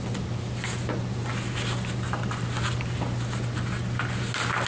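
Paper being handled on a desk: soft rustles, then a burst of crisp crackles near the end as a sheet is picked up, over a steady low hum.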